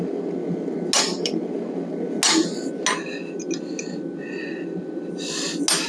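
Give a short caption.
Hand hammer striking a hand-held chisel to texture the beard of a forged steel bison head: short, ringing metallic strikes in quick groups of two to four, about eighteen in all, with pauses between groups.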